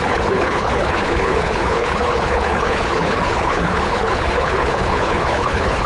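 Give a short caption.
Shallow woodland stream running steadily over stones.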